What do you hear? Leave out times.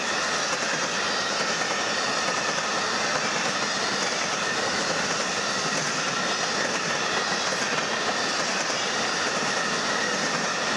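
Union Pacific coal train's hopper cars rolling past close by: a loud, steady rumble and rattle of steel wheels on rail, with a faint high wheel squeal held through it.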